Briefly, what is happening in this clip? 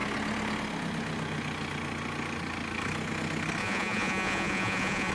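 Ford 555C backhoe's diesel engine running steadily, its pitch shifting up and down several times as the engine speed changes while the loader works.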